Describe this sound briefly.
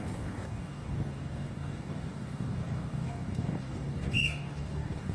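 Highway traffic passing steadily.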